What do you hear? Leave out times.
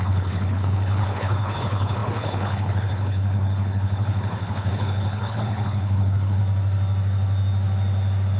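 Norfolk Southern diesel locomotives moving past with autorack cars: a steady low engine drone.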